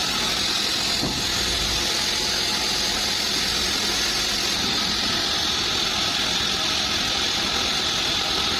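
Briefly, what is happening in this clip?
Homemade band sawmill running steadily: an even, high hiss that never lets up.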